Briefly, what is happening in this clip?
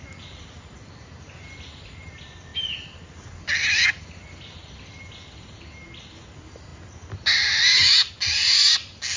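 A fledgling drongo held in the hand gives loud, harsh squawking calls while it is pulled free of birdlime: two single calls.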